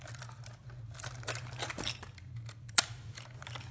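Handling noise from a vintage Yashica Minimatic-S rangefinder camera: scattered rustles and small clicks from its parts, strap and lens cap, with one sharp click about three seconds in.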